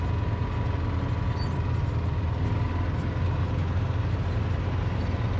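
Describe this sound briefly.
Engine running steadily close by, a low unbroken drone with a faint constant whine above it, as from the vehicle carrying the recorder at a slow, even pace.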